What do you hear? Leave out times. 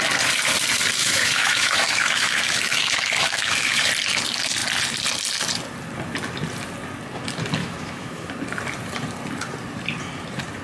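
Cucumber chunks set down into a glass mixing bowl, a few light knocks with a faint ring from the glass.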